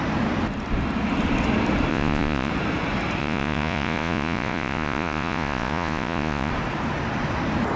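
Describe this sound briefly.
Steady rumble and hiss of a large jet airliner's engines on approach.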